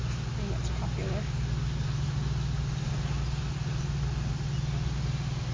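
Steady low hum under a haze of background noise, with faint indistinct voices about a half to one and a half seconds in.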